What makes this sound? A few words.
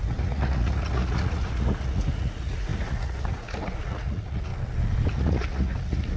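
wind noise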